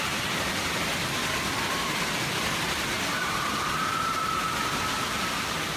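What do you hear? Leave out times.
Indoor water park ambience.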